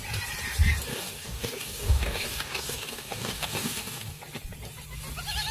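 Spotted hyena feeding on a freshly caught warthog: wet tearing and rustling noises with scattered sharp clicks and low thuds.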